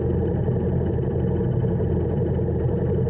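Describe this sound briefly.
Motorcycle engine idling steadily.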